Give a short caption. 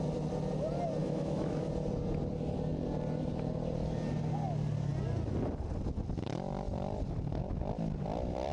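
Motorcycle engines running and revving in three short stretches, the pitch sometimes held steady and sometimes rising and falling.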